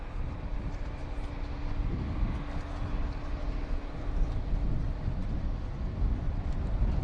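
Wind buffeting a phone microphone, a heavy low rumble, with a faint steady hum that stops about four and a half seconds in.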